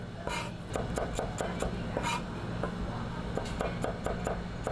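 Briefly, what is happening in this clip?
Chinese cleaver slicing garlic cloves on a cutting board.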